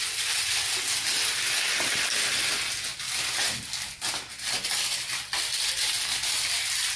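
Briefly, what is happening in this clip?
Small plastic parts bag crinkling and rustling as hands dig through it, with light clicks of small parts and wires being handled.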